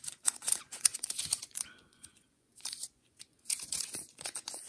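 Trading card pack wrapper crinkling and tearing as it is opened, in two spells of quick crackles with a quieter pause in the middle.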